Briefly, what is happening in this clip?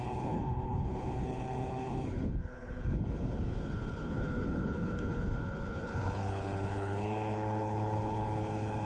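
A 49cc two-stroke mini cross bike engine runs at high revs while the bike is ridden, its pitch holding steady and creeping slowly upward.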